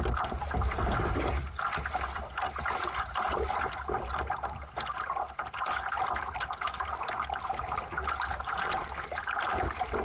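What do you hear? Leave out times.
Water rushing and splashing along the hull of a small sailing dinghy under way, with a steady, uneven rumble of wind on the microphone.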